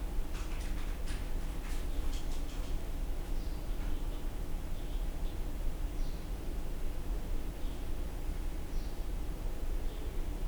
Soundscapes > Indoors
Kitchen Soundscape
The sound of my house's kitchen in silence. You can hear the hum of the fridge and my roommate typing in his room. Recorded with the integrated microphones on a Zoom H5, stereo settings.